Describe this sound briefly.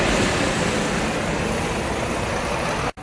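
Volvo city buses running and driving past in street traffic, with engine and tyre noise.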